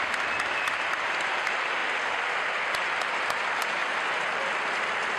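Audience applauding steadily, individual claps standing out in the clapping, at the end of a kickboxing bout.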